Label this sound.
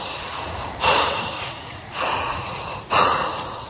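footsteps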